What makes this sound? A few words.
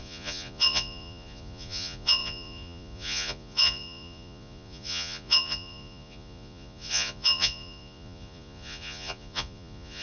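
card pack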